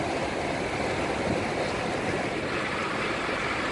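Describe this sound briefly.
Car driving at speed on a dual carriageway: steady road and tyre noise.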